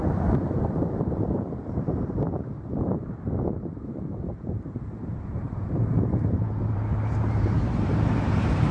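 Road traffic noise with wind on the microphone; a low engine hum grows louder from about two-thirds of the way through.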